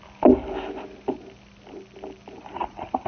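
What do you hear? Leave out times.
A paperback picture book being handled and lifted up: scattered light taps and rustles of the cover and pages.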